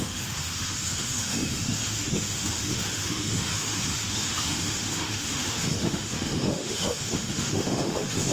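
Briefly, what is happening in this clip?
Freight train of flat wagons rolling past close by.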